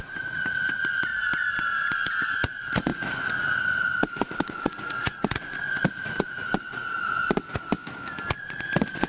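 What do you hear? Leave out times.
Aerial fireworks going off: a dense run of sharp bangs and shell bursts. For the first two-thirds, whistling fireworks sound over them in a string of back-to-back whistles, each slightly falling in pitch.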